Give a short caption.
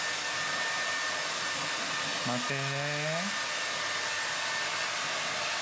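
Hair dryer blowing steadily with a thin, steady whine in its noise, drying a wet Shetland Sheepdog's coat after a bath.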